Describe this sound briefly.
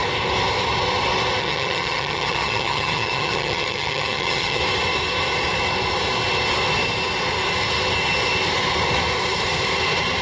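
Airbus A320-family airliner's turbofan engines running at low thrust while it lines up on the runway.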